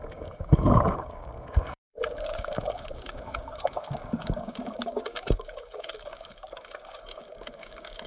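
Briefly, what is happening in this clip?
Water gurgling and sloshing around an action camera at or under the surface, with a dense crackle of fine clicks over a steady low hum.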